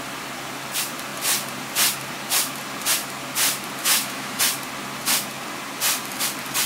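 Hand-held trigger spray bottle misting: a quick series of short sprays, about two a second, around fourteen in all.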